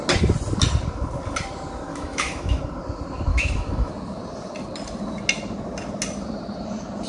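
Scattered light clicks and taps of small plastic objects handled on a hard tabletop, with a few low bumps in the first second.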